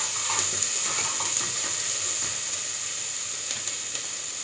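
Chopped onion and garlic sizzling in hot oil in an aluminium pot: a steady frying hiss that fades slightly, with a few faint ticks.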